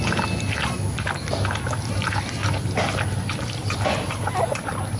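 Mother dog lapping and slurping soupy food from a bowl, an irregular run of quick wet clicks over a low steady hum.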